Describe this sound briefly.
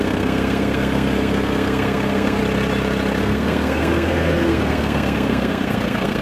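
Mitsubishi WS200A backhoe loader's diesel engine running while the backhoe arm digs. It swells a few times.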